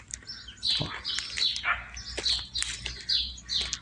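Small birds chirping, short high chirps repeating two or three times a second.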